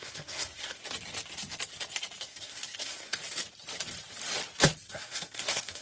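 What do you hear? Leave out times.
Wrapping paper rustling and crinkling as a gift is wrapped by hand.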